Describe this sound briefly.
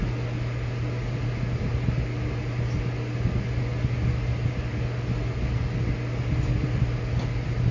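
Steady low electrical hum with a light hiss.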